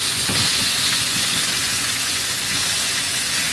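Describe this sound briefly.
Kimchi frying in hot oil in a black iron frying pan.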